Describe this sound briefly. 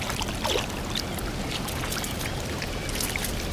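Shallow river water lapping against the rocks at the edge, over a steady low rush of wind on the microphone.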